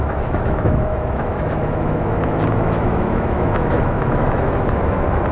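City bus in motion heard from inside: a steady low engine drone with road noise and light rattles, its engine note settling into a steady hum about a second in.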